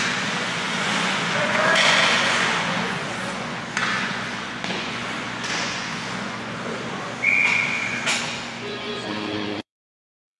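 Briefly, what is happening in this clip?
Ice hockey play: skates scraping and carving the ice, with sticks and the puck knocking and thudding against the boards.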